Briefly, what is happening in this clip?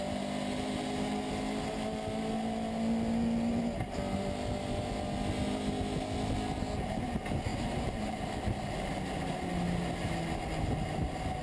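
Racing pickup truck's engine heard from inside the cockpit under race load.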